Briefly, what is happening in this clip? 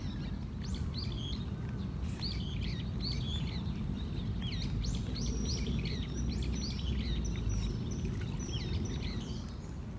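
Small birds chirping, many short high chirps in quick runs, over a steady low outdoor rumble.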